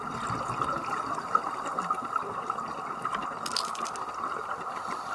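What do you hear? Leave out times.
Underwater sound picked up by a diver's camera: a steady hum with scattered crackling clicks.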